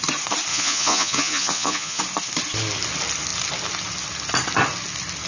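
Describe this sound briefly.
Chopped onion and garlic sizzling in hot oil in a pan as they are sautéed, a steady hiss with frequent sharp clicks and scrapes of the spatula against the pan as they are stirred.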